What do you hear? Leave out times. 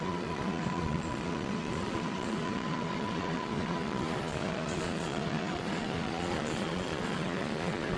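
New York City subway train in the station: a steady, loud rumble of wheels and motors.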